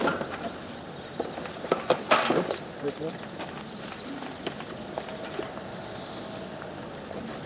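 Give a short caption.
Background voices of people talking.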